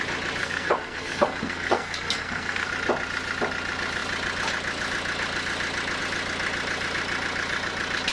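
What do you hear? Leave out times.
Sawmill band saw rig running steadily, driven through a set of V-belts, a continuous mechanical drone.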